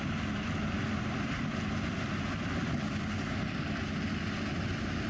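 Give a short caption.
New Holland CX8080 Elevation combine harvester running steadily while harvesting grain corn.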